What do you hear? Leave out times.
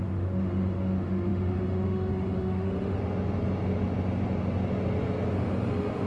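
Volvo VM 270 tandem-axle dump truck's diesel engine running steadily, its pitch slowly rising and falling.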